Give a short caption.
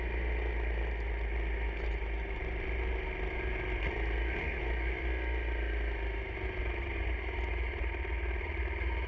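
Honda CRF250 dirt bike's single-cylinder four-stroke engine running under way, its pitch rising and falling several times as the throttle is opened and eased, over a constant low rumble.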